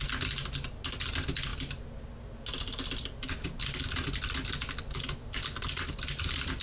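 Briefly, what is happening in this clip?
Typing on a computer keyboard: quick runs of keystrokes in bursts.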